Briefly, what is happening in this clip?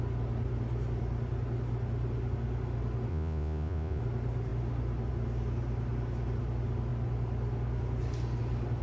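Ship machinery running with a steady low drone that does not change, with a few faint knocks now and then.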